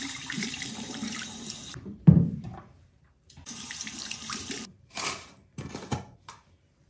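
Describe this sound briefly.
Bathroom basin tap running in three separate stretches, water splashing over hands being washed under it. Short knocks and clatter fall between the stretches.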